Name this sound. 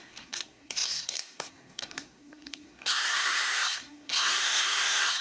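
cordless drill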